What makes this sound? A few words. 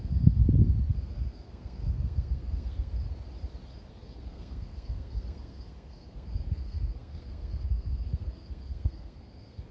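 wind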